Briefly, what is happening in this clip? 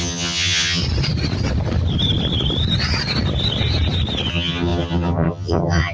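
Wind buffeting the microphone of a camera carried on a moving motorcycle.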